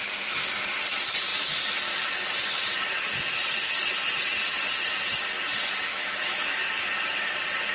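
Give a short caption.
Abrasive sanding on a wooden vase spinning on a wood lathe.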